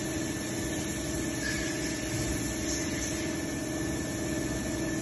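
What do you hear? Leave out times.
CNC turret lathe running, a steady machine hum with a constant whine.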